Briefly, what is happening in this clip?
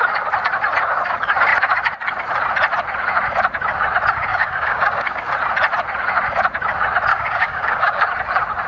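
Breeding chorus of many male wood frogs calling at once, their short, duck-like clucking calls overlapping into a steady chorus with no break. This is the early-spring mating chorus of males calling for females.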